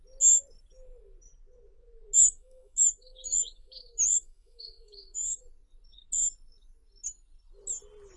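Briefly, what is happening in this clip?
Birds calling: runs of low, quickly repeated cooing notes, with high thin chirps repeating through the first two-thirds.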